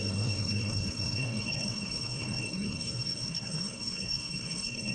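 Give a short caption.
Cicadas droning in a steady, high-pitched chorus that holds one pitch throughout, over a low background rumble.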